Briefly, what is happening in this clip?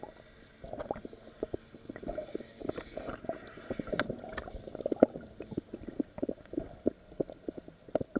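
Muffled underwater sound picked up by a submerged camera: water gurgling and sloshing against the housing, with many irregular small clicks and knocks.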